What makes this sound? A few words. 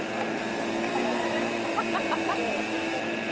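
hum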